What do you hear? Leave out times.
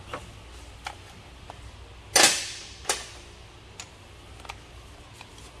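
Scattered clicks and knocks of tools and parts being handled in a car's engine bay.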